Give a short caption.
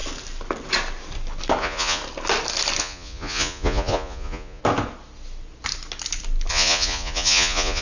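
Foil trading-card pack and its packaging being crinkled and torn open by hand: irregular crackling rustles with short pauses.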